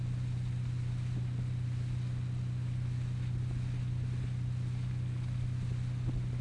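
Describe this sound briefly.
Motorboat engine running steadily at towing speed, a loud constant drone, with water spray and wind rushing over the microphone.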